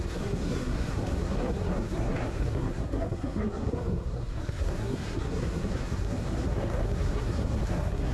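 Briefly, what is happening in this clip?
Wind buffeting the microphone of a camera riding on a moving motorbike, with engine and road noise underneath.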